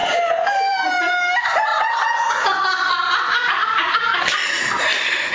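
Girls laughing uncontrollably in high-pitched, shrieking fits of laughter.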